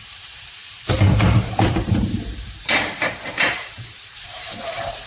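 Diced onion, carrot and celery sizzling in olive oil in a non-stick frying pan: the start of a soffritto. A few loud knocks and clatter come in the middle, and near the end a wooden spatula stirs and scrapes the vegetables around the pan.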